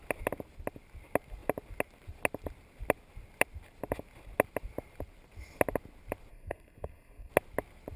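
Mountain bike clattering and rattling over a rough dirt trail: irregular sharp knocks, several a second, as the wheels hit bumps and roots.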